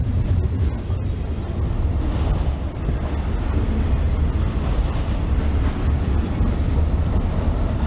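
Freight train cars rolling past at close range: a loud, steady low rumble of steel wheels on the rails.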